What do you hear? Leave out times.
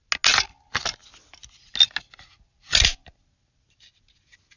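Handgun magazine loading: a series of sharp metallic clicks and short rattles, each one separate.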